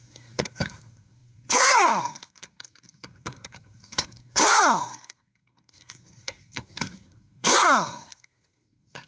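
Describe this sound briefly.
Impact wrench loosening a wheel's lug nuts.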